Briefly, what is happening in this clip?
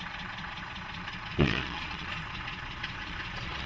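Mercedes-Benz G 250 D 'Wolf' five-cylinder diesel engine running steadily at low revs with diesel clatter as the vehicle crawls over steel obstacle ramps.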